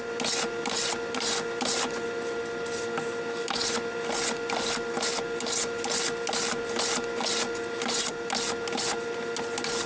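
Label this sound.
hand plane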